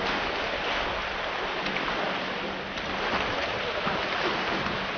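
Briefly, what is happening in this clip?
Sea water splashing and sloshing around a kayak being paddled, a steady wash of water noise with wind rumbling on the microphone.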